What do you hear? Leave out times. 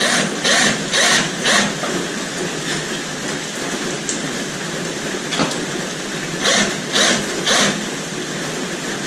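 Aerosol penetrating oil (PB Blaster) sprayed in short hissing squirts.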